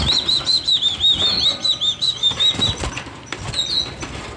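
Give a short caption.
Canary chicks begging while being syringe-fed.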